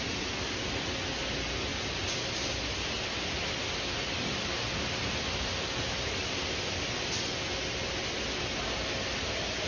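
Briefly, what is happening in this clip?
Steady, loud hiss of machinery in a retort processing plant.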